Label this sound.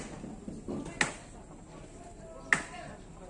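rooster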